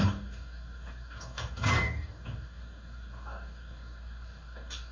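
A microwave oven's door being released and swung open: a sharp click near the start, then a louder clack about two seconds in followed by a short high beep.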